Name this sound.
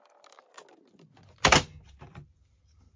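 electric screwdriver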